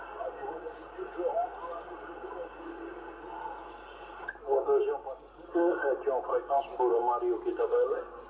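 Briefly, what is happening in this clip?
Radio static from a Yaesu FT-450 transceiver receiving the 27 MHz CB band, with faint, distorted voices of distant stations coming and going through the hiss; during good propagation these are long-distance contacts.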